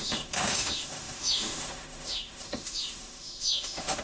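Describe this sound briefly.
Scattered clicks, knocks and rattles of wood and metal handled by hand, as a wooden shim and a metal drawer slide are fitted under a cabinet, with a few louder knocks among them.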